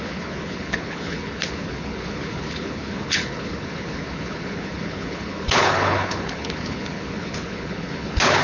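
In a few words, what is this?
pistol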